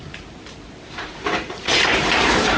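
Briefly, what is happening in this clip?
Bubble wrap and plastic packaging rustling and crackling as a printer is unwrapped.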